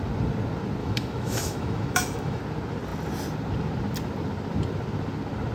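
Child eating noodles, slurping strands into the mouth, with a few short tableware clinks, the sharpest a little over one and a half seconds in, over a steady low rumble.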